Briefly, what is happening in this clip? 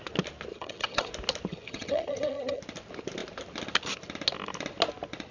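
Irregular sharp clicks and snaps, scattered through the whole stretch.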